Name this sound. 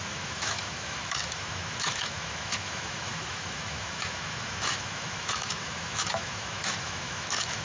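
knocking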